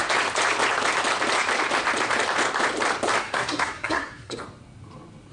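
A small audience applauding: many hands clapping together, dying away about four seconds in with a few last separate claps.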